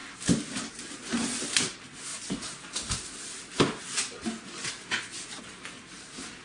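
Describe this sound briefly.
A large cardboard shipping box being opened by hand: flaps pulled apart, with irregular sharp crackles and tearing sounds from the cardboard and packing tape.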